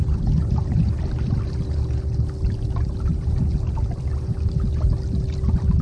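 Water sloshing and gurgling against the hull of a Hobie PA14 kayak moving through calm water, with an uneven low rumble of wind buffeting the microphone and a faint steady hum underneath.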